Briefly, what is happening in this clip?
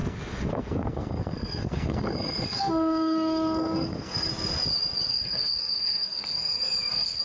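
RENFE class 269 electric locomotive hauling coaches past.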